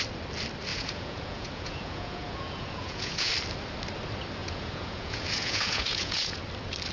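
Dry leaf litter rustling in short, scattered bursts as a cat paws and pounces at a lizard, with one burst about three seconds in and a busier flurry near the end.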